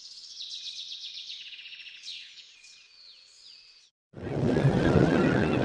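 A songbird singing quick chirps and rapid trills, cutting off about three and a half seconds in. After a brief gap, waves wash steadily on a shore, with geese honking over the surf.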